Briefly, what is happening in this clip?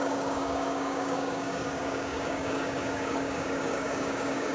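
Handheld hair dryer running steadily, blowing air over wet metal sewing-machine parts to dry them: a constant rush of air with a steady motor hum beneath it.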